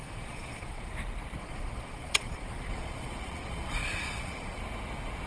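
Steady wind and water noise around a kayak on open water, with one sharp click about two seconds in.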